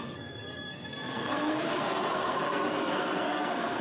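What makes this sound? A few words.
RC truck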